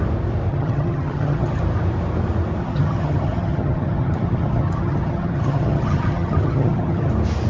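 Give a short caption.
Cummins L9 diesel engine and road noise of a New Flyer Xcelsior XD40 transit bus under way, heard inside the passenger cabin as a steady low hum.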